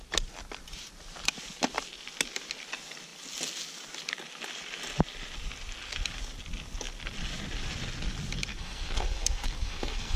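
Yeti SB6c mountain bike being ridden over a dirt trail: tyres crunching on loose ground, with frequent sharp clicks and rattles from the bike. A low wind rumble on the microphone grows louder in the second half as speed builds.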